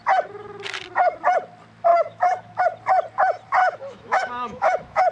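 Dog barking in a rapid run of short, high yips, about three a second, without a break.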